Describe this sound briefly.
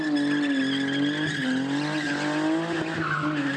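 A car doing burnout donuts: its engine held at high revs, wavering up and down, while the rear tyres squeal without a break as they spin on the tarmac.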